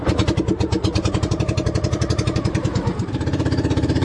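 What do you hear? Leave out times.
Small boat engine of an outrigger bangka starting suddenly and running with rapid, even firing beats.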